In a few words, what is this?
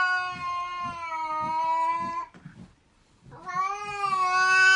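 cat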